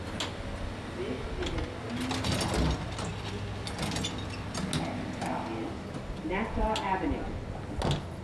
Soundscapes > Urban
between trains still
Openning door between trains in NYC, rattle of chains, door closing. Recorded using a Zoom H4n Pro.
train, subway, mta